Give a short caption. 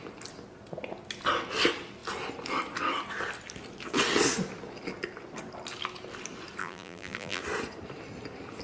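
Close-up eating sounds: a person biting and chewing pork knuckle meat and skin.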